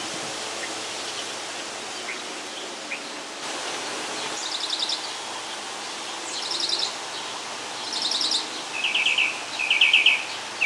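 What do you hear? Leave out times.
A wren singing in short rolling phrases.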